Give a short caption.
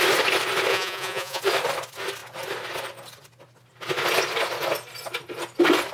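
Ice cubes being tipped from a plastic pitcher onto a plastic pitcher lid.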